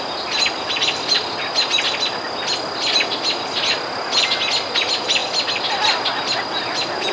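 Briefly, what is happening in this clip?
Red-winged blackbirds and American robins giving mobbing alarm calls at a young great horned owl: a steady stream of short, sharp call notes.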